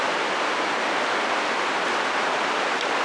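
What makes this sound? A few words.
stream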